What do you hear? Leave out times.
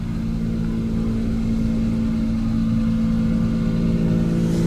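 Low vehicle rumble inside a car.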